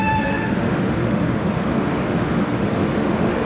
Southbank, London, UK - Under Blackfriars Bridge
Recorded with a pair of DPA4060s and a Marantz PMD661.
30 August 2016, 18:30